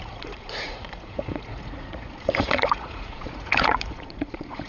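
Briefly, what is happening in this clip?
Sea water sloshing and splashing around a camera bobbing at the surface in choppy waves, with several louder, irregular splashes.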